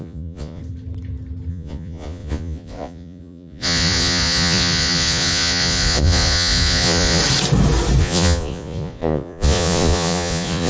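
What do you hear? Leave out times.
Kitchen tap running hard into a stainless steel sink over sweet potatoes in a bamboo basket as they are scrubbed by hand. A few knocks come as they are handled.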